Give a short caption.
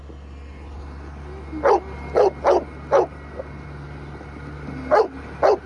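A dog barking.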